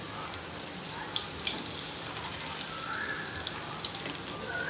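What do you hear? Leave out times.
Oil sizzling steadily in a frying pan as egg-coated chicken kebabs fry, with many small scattered crackles and pops.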